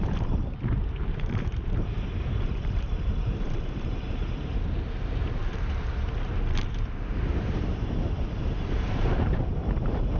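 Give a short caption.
Wind noise on a GoPro Hero 7's microphone while riding a single-speed bicycle: a steady, loud low rumble.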